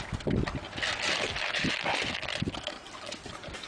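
A dog eating dry kibble from a plastic bowl: crunching and chewing, with pellets clicking against the bowl, busiest in the first half and thinning toward the end.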